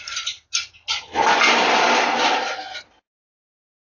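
Engine hoist chain and hook being worked free of an engine block on an engine stand: a few light metal clinks, then a second or so of rattling, scraping metal that cuts off suddenly.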